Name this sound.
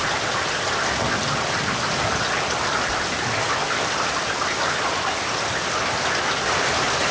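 rain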